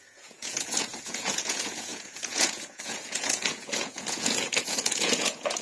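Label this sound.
bag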